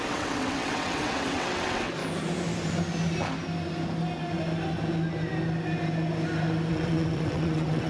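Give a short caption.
Scania 142H pulling truck's diesel engine at full load dragging the weight sled.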